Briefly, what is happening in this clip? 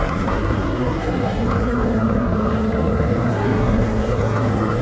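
Rotax two-stroke kart engine heard onboard at racing speed.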